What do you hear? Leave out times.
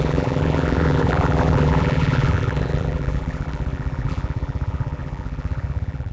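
Small step-through motorbike engines running as the bikes ride off.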